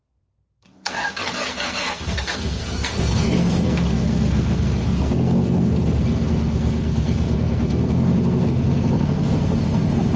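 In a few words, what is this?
car engine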